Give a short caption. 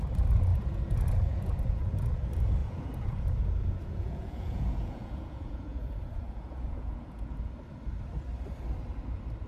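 Road and engine rumble heard inside a car moving in slow traffic.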